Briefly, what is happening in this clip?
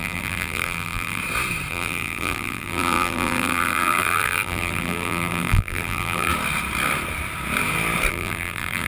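Dirt bike engine revving up and down repeatedly as it is ridden round a dirt track, heard from a helmet camera over steady wind and track noise.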